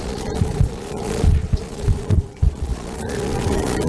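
Irregular low thuds and bumps of a microphone being handled, over a steady low hum from the sound system.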